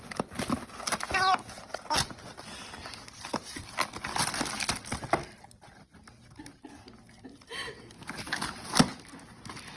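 Dog tearing wrapping paper and a cardboard gift box apart with its teeth and paws: irregular rips and crinkles of paper, fading for a while in the middle, with one louder sharp crack near the end.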